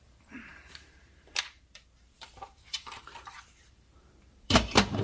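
Instant Pot pressure-cooker lid being handled: a few faint clicks and a short rustle, then, near the end, a loud cluster of clunks and rattles as the lid is set onto the cooker.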